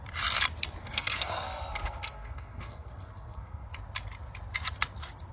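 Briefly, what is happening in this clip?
Small metallic clicks and scrapes from a manual staple gun being handled, as a strip of staples is picked out of its overfilled magazine so the gun will close. The clicks come irregularly.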